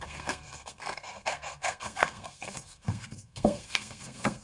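Scissors cutting through thin cereal-box cardboard: a run of irregular short snips and scraping crunches, a few a second. In the second half, a few soft knocks as the cut cardboard is handled and laid on the desk.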